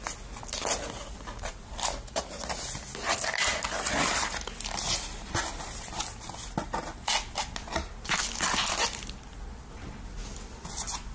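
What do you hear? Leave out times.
A small cardboard box being handled and opened: irregular scraping, tapping and sliding of cardboard flaps.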